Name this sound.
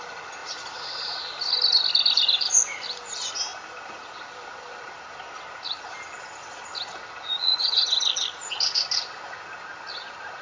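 bird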